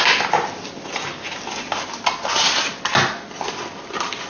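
Small cardboard box being handled and opened, and its plastic-packed contents slid out onto a silicone mat: faint rustling and scraping with light clicks, one sharper click about three seconds in.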